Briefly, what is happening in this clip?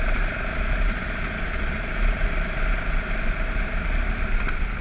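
BMW F650GS motorcycle running steadily under way on a gravel road, with wind rumbling on the microphone.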